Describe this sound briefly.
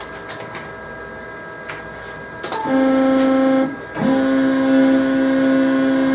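CNC router's Z-axis stepper drive whining at a steady pitch as it moves the spindle head down to pick up the tool's Z coordinate.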